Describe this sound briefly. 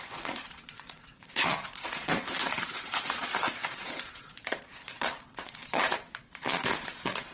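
Clear plastic packaging crinkling and crackling in the hands, with irregular sharp crackles, as it is pulled and cut open to free a mobile phone.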